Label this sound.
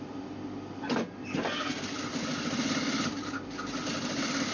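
sewing machine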